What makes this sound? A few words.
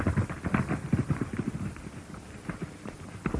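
horse hooves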